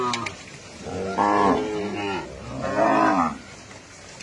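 Cattle in a moving herd mooing: several loud calls, one after another and some overlapping, a short one at the start and longer ones through the middle.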